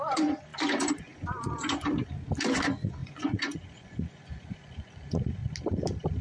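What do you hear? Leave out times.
Yanmar mini excavator's engine running as it digs and moves its arm and bucket, with an uneven low rumble throughout.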